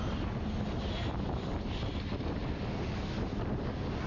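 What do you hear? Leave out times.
Wind buffeting an action camera's microphone, with sea water rushing and splashing past an inflatable towed ride moving fast over choppy water. The noise is loud and steady throughout.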